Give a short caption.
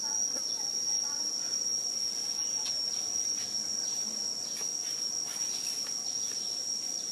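Insects droning outdoors: a steady, faint, high-pitched whine, with a few brief scratchy rustles scattered through it.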